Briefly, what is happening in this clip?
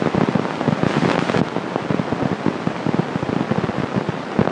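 Dyna Beads ceramic balancing beads rattling down a clear plastic tube from a squeeze bottle into a motorcycle's tubed rear tyre: a dense, steady patter of tiny clicks.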